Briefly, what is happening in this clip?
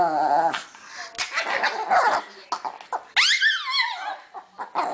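Angry chihuahua growling and barking.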